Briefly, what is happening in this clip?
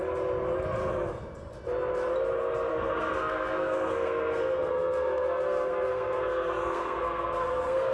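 Milwaukee Road 261's steam whistle sounding a chord of several notes.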